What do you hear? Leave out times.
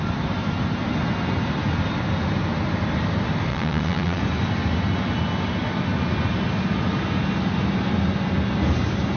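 Detroit Diesel Series 50 inline-four diesel and Voith automatic transmission of a 1989 Gillig Phantom transit bus running steadily under way, heard inside the cabin near the rear, with a low rumble.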